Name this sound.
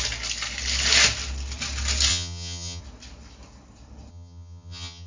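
plastic wrapper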